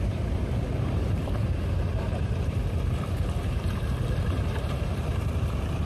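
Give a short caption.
Mahindra Bolero Maxx Pik-Up HD's diesel engine running as the pickup drives slowly.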